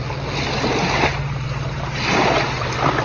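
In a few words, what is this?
dog splashing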